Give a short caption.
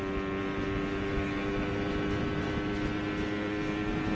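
Yamaha RX-King's two-stroke single-cylinder engine running at a steady cruise under the rider, with wind and road rush. The engine note holds steady, sags slightly.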